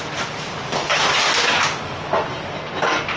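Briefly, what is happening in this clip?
Metal clunks, scraping and shuffling as a Subaru EJ25 short block is lifted off a workbench and set onto an engine stand.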